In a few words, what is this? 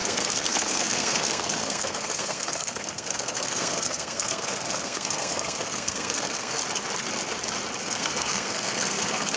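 rain on car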